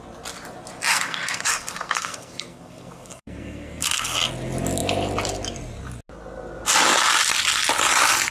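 A car tyre rolling over and crushing objects in three short takes. White plastic trays crunch and crack about half a second in, plastic drinking straws crackle midway, and a packet of crackers crunches loudest near the end.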